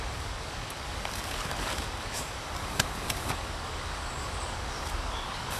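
Steady rushing outdoor woodland background with wind rumbling on the microphone, broken by a few sharp clicks and taps, the loudest about two and a half seconds in.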